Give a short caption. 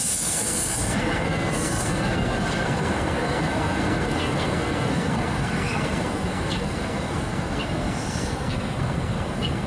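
NJ Transit commuter train of passenger cars running past on the rails and moving away, wheels rumbling and clicking on the track.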